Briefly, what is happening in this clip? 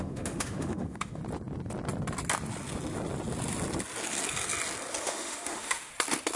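Skateboard wheels rolling on rough asphalt, a steady rumble with scattered clicks.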